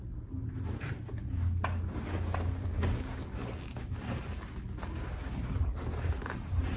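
Paper napkin rustling and crinkling as hands are wiped with it, with soft chewing.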